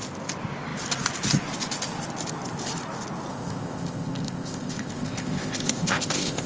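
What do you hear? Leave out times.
German shepherd chewing on a wooden stick.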